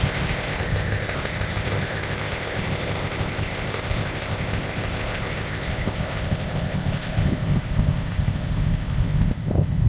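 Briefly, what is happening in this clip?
Big-block 396 V8 of a 1969 Camaro SS idling steadily, with a deep, even low rumble.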